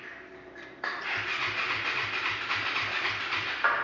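DC stick-welding arc burning on a steel post with a steady crackle. It starts suddenly about a second in and breaks off shortly before the end.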